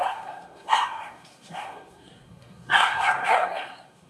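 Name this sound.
dog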